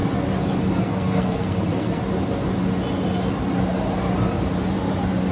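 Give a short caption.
Small bird chirping repeatedly.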